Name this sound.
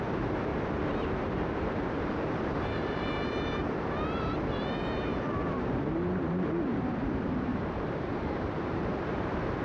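ocean waves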